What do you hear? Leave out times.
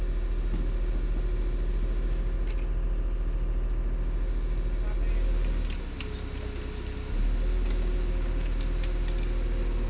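Wheeled excavator's diesel engine running steadily at constant speed.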